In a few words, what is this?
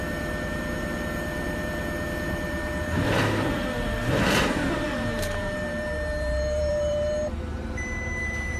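car engine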